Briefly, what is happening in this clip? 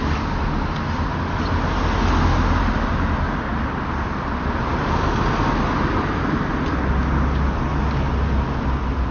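Street traffic going by close at hand: cars pass one after another, their tyre noise swelling and fading several times over a steady low rumble.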